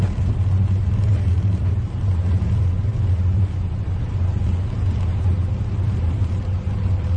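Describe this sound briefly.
Steady loud rumble heard in the cockpit of a small jet during its landing roll on the runway: the engines and the wheels on the pavement.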